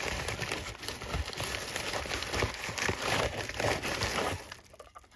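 Plastic poly mailer envelope crinkling as hands pull the contents out, followed near the end by two or three sharp knocks.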